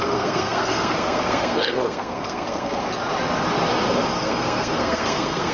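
Metal spatula and scraper working meat on a flat steel griddle: a few sharp scrapes and clinks of metal on metal over a steady busy background of noise and voices.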